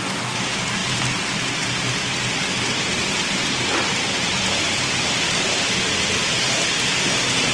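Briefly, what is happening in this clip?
N-scale model trains running on the layout: a steady rattle of small wheels rolling on track over a low hum.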